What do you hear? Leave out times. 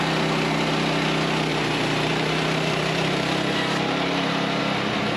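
Portable band sawmill's gas engine running under load while the band blade cuts through a log, with a steady rasping hiss over the engine.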